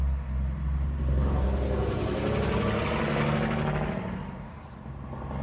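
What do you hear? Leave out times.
Road traffic at an intersection: vehicles passing one after another, engine rumble and tyre noise swelling and fading with each pass.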